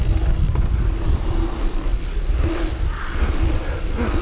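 Mountain bike riding on a rider-carried camera: a steady low rumble of wind and tyres on the microphone, with a hum that comes and goes.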